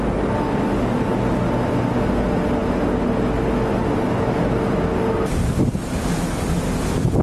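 Train ferry's enclosed vehicle deck: a loud steady din of ship machinery and ventilation with a steady hum. About five seconds in it gives way to wind rushing over the microphone out on deck, with a few knocks near the end.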